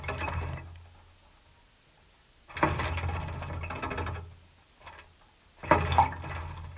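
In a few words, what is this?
bird bathing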